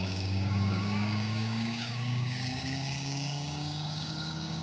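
Engines of the battered race cars running on the track, a loud steady drone in which one engine's pitch climbs slowly.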